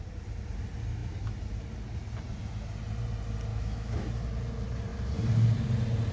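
Low, steady rumble of a car engine, growing a little louder near the end.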